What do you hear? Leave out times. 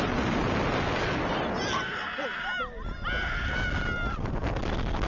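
Wind buffeting the microphone as a swinging giant pendulum ride rushes through the air, with riders screaming.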